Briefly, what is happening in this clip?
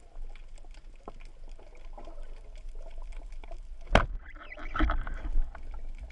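Underwater sound heard through an action camera's waterproof housing: a steady low rumble of moving water with scattered small clicks and crackles.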